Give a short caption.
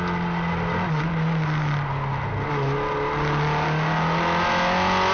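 Simca 1000 rally car's rear-mounted four-cylinder engine heard from inside the cabin, driven hard on a stage: it revs up and down continuously as the driver shifts and lifts for corners.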